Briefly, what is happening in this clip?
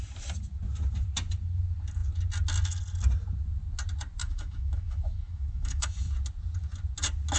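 Small metal hardware clicking and clinking as a car-trunk bracket is worked by hand.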